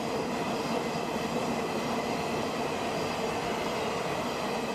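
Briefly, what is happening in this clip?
Two EMD B class streamliner diesel locomotives, each with a 16-cylinder 567 engine, pass close by hauling a long train of quarry hopper wagons.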